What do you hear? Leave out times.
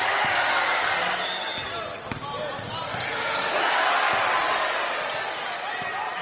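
Live game sound of basketball in a gym: a ball being dribbled on the hardwood, sneakers squeaking, and crowd voices that swell up several times.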